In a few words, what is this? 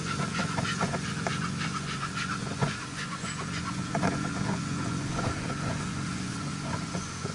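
bees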